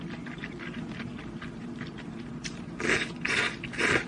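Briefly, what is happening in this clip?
Slurping sweet potato and rice noodles out of hot and sour soup.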